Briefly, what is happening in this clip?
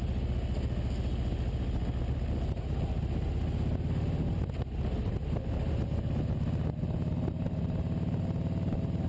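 Kawasaki Vulcan 1700 Voyager V-twin running steadily at cruising speed, heard from a camera mounted on the moving bike, mixed with a low rumble of wind and road noise. The engine note dips and rises slightly with the throttle.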